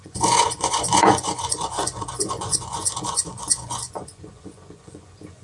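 Rolling pin crushing roasted cumin seeds on a round board: quick, even gritty rolling and scraping strokes, with one sharper knock about half a second in. The strokes stop a little after three and a half seconds in.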